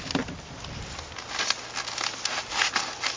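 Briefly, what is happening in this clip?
Clicks, taps and crackles of hands working at an outdoor hose spigot and its foam faucet cover.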